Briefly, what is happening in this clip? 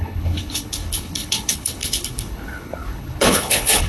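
Light clicking and clattering: a small puppy's claws on a hard floor and its wire dog crate rattling as it pushes in.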